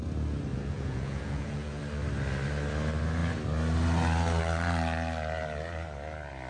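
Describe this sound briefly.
KTM adventure motorcycle engine revving on the move.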